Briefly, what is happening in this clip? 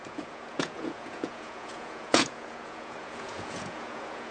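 Cordless drill driving a decking screw into a pressure-treated wooden leg.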